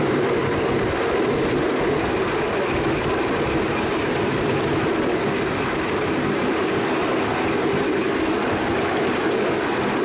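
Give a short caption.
5-inch gauge live steam Duchess class model locomotive running along the track under way, heard from the footplate: a steady, loud running noise of the engine and its wheels on the rails.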